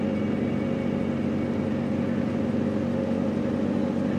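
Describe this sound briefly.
Diesel freight locomotives running steadily, a constant low engine drone from an approaching train.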